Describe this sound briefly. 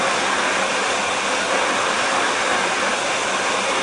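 UTEN 959D hot air rework station blowing a steady rush of hot air from its nozzle onto the pins of a surface-mount chip, heating the solder to desolder the part.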